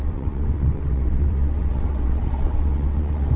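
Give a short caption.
A car driving along a road: a steady low rumble of road and tyre noise.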